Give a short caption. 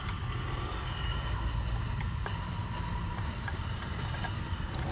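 Metal clinks, clicks and rattles from a stereo amplifier chassis being taken apart by hand, over a steady low rumble.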